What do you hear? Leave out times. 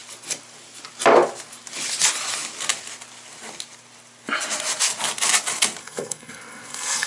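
Hands working materials at the base of a wall: scattered scraping and rustling.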